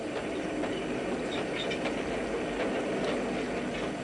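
Steady low rumble of a moving railway carriage, with a few faint ticks through it.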